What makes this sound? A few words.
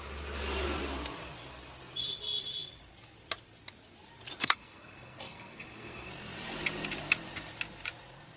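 handling noise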